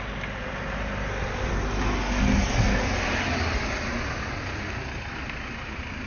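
A road vehicle passing along the street. Its rumble and tyre hiss swell to a peak about two and a half seconds in, then fade away.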